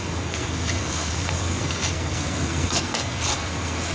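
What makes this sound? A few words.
wok spatula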